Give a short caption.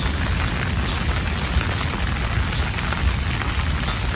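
Steady rain falling on the trees and grass of a park, an even patter of many small drops, over a constant low rumble.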